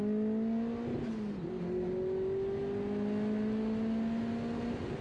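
Turbocharged 1999 Mazda Miata four-cylinder engine at full throttle, heard from inside the cabin. It revs up, drops in pitch about a second in as it shifts up, then climbs steadily through second gear until it drops again near the end. The car is pulling hard with a longer 3.6 final drive.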